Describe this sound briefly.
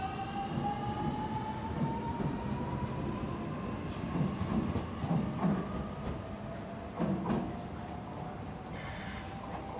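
Double-deck electric suburban train pulling out of the platform and picking up speed: its motor whine rises slowly in pitch.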